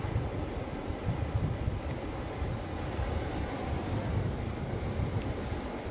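Wind buffeting the microphone over small waves washing onto a sandy shore: a steady rushing noise with an uneven low rumble.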